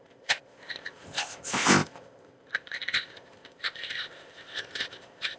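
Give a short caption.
Hand woodblock-carving tools, a knife and a gouge, cutting into a plywood block: separate scraping cuts, a few of them louder.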